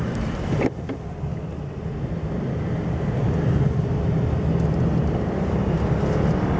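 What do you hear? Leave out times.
BMW 750i's V8 engine and tyres heard from inside the cabin as the car is driven hard.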